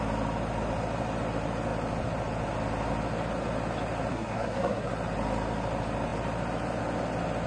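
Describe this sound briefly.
Diesel engines of a JCB 3DX backhoe loader and a Sonalika tractor running steadily side by side.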